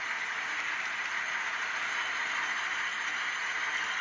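HO scale model freight cars rolling past on the adjacent track: a steady rolling rattle of small wheels on rail with faint ticks, over a low steady hum from the model railroad.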